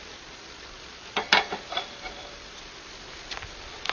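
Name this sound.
metal scraping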